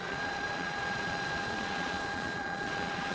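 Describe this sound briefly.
Hymax 2700kv brushless inrunner motor spinning a 6x4 APC propeller in flight, a steady high whine with wind rush over the airframe.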